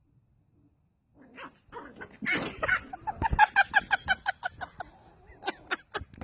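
Small dog yapping in a rapid string of short, high barks that starts about a second in, about five a second at its fastest.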